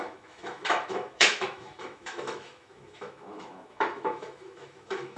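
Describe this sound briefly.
A Shih Tzu pushing a plastic drink bottle around the floor. The bottle knocks, crinkles and scrapes irregularly.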